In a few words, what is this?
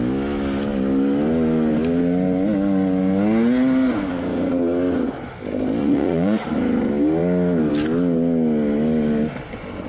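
dirt bike engine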